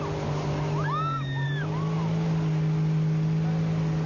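Sea-Doo GTI jet ski engine running under way at speed, a steady drone that steps up slightly in pitch about two seconds in, with water spray hissing. High, arching squeals from the riders come about a second in and again shortly after.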